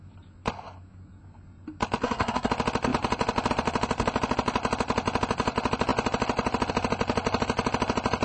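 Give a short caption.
Smart Parts NXT Shocker paintball marker firing rapid, continuous strings of shots on high-pressure air, emptying paint as fast as it will shoot for an efficiency test.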